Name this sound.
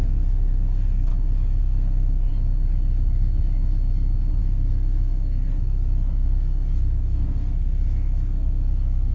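boat engine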